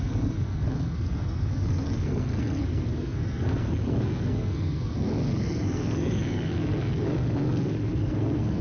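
A stream of big cruiser and touring motorcycles riding past close by, their engines loud and continuous, with pitches rising and falling as the bikes pull away.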